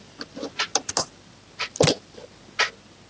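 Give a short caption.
Computer mouse button clicks: a few faint clicks and taps.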